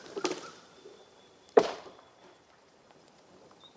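A few sharp knocks, the loudest a single hard knock about two seconds in, with a thin high whistle in the background.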